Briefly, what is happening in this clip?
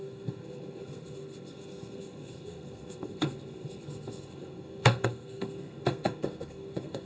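Small paintbrush scratching and dabbing on the carved relief of a cast frame, with scattered light taps.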